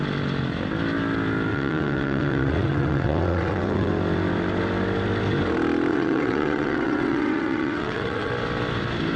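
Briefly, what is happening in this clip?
Motorcycle engine under way at speed.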